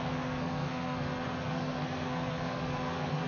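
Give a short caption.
Steady drone of heavy demolition machinery running: a constant hum over an even hiss, with no separate crashes of concrete standing out.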